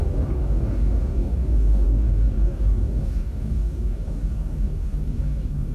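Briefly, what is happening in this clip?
Car driving on the road.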